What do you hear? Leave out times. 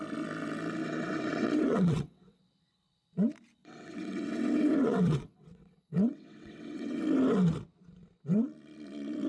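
Male lion roaring close up.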